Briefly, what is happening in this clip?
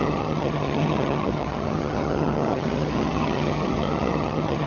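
Waves washing on a Lake Michigan shore, with wind blowing on the microphone.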